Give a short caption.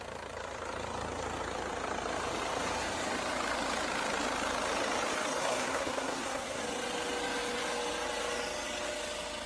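Police helicopter flying low overhead: loud, steady rotor and turbine noise that swells and eases as it moves, its whine gliding in pitch as it passes.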